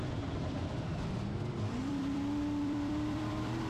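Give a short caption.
Dirt-track stock car's engine running hard, heard from inside the cockpit. Its pitch rises and falls as the car accelerates on the straights and lifts for the turns.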